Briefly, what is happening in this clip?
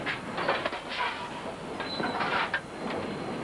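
Steel coal shovel scraping and clattering in loose coal as a fireman stokes a steam locomotive's firebox, in short irregular strokes. The locomotive's steady running noise sits underneath.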